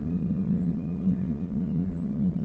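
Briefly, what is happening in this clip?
Steady low drone of a distant engine, holding an even level throughout.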